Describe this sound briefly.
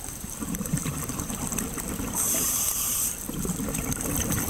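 Scuba diver breathing through a regulator underwater.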